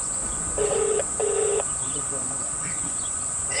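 Phone ringback tone heard through a handset's loudspeaker: one double ring, two short steady beeps about a second in, the call not yet answered.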